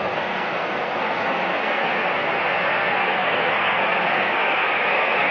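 Jet engines of an Airbus A321-211 (CFM56 turbofans) running at taxi idle: a steady hiss that grows a little louder about one and a half seconds in as the aircraft turns toward the listener.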